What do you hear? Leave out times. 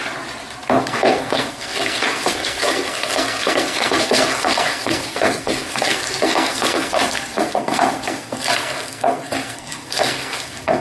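A metal spoon stirring and beating a thick, wet batter of flour, milk and cooked pumpkin in a plastic bowl, working in milk just added to loosen a stiff dough.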